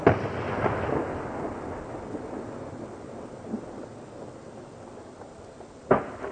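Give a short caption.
Aerial fireworks shells bursting: five sharp bangs. Two smaller ones come early.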